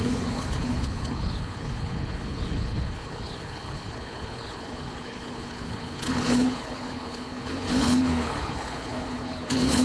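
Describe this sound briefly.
2023 BMW X2's turbocharged four-cylinder engine heard at its dual exhaust tips.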